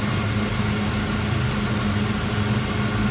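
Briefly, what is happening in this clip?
Potatoes frying in a pot of oil: a steady, even hiss over a constant low mechanical hum.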